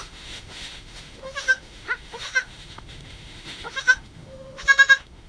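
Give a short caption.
Newborn goat kids bleating: several short, high-pitched calls.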